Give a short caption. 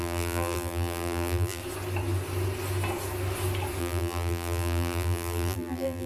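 Onions and capsicum sizzling in sauce in a wok as they are stirred with a spatula, over a steady low hum.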